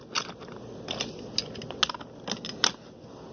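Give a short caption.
Toy trains and coaches clicking and clattering as they are pushed by hand along wooden toy track.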